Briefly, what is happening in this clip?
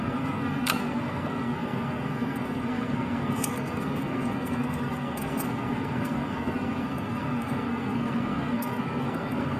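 Steady hum and rush of a laminar air flow cabinet's blower fan, with a few light clicks of glass tubes and metal forceps being handled.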